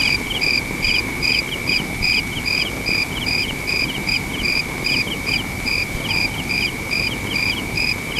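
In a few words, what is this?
cricket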